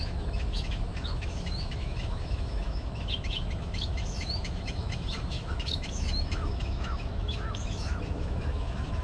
羅東林業文化園區, Luodong Township - Birdsong
Birdsong, in the Park
Zoom H6 MS+ Rode NT4